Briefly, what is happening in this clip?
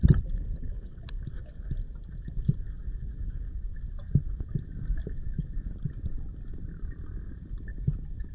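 Underwater sound picked up by a diver's camera.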